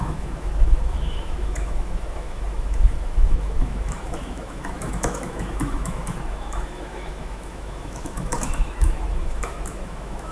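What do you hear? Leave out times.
Computer keyboard typing in several short bursts of clicks, with pauses between them, over a low steady hum.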